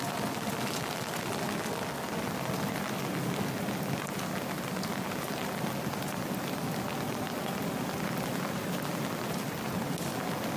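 Steady rain falling on wet paving and ground, with scattered sharper drip ticks.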